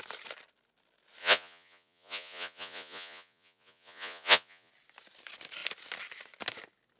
Sound effects > Objects / House appliances
The sound of paper tearing. Recorded using Tascam Portacapture X8. Please write in the comments where you plan to use this sound. I think this sample deserves five stars in the rating ;-)